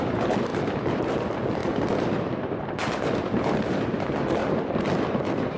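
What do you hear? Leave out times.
A dense, unbroken barrage of fireworks and firecrackers going off all around, with rapid overlapping bangs and crackling.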